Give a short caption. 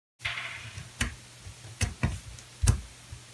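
Fingers pressing and poking a lump of slime on a wooden tabletop: irregular small clicks and taps, over a low steady hum.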